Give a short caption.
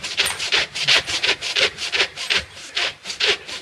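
A long blade sawing back and forth through a baseball, cutting into its tightly wound yarn.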